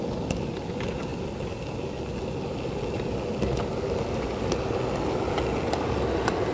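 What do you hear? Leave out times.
Model Class 08 diesel shunter running along the layout's track, heard from a camera riding on it: a steady rattle and rumble of its wheels on the rails with a steady hum, and scattered clicks as it crosses rail joints.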